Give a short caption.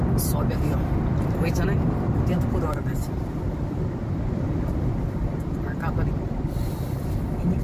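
Steady low road and engine rumble inside a moving car's cabin.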